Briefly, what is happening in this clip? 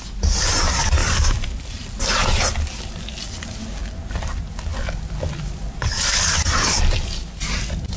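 Silicone spatula scraping and folding thick chocolate muffin batter in a stainless steel mixing bowl, in repeated separate strokes with a few sharp clicks.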